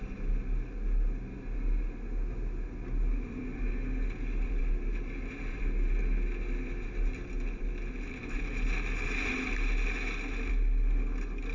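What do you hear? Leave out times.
Harvest machinery running steadily: the engines of the tractor and the John Deere combine alongside, with the rushing of wheat pouring from the combine's unloading auger into the grain cart.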